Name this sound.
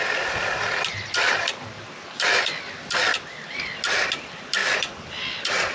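caulking gun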